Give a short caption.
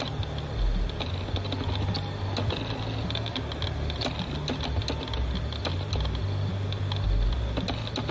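Outdoor ambience.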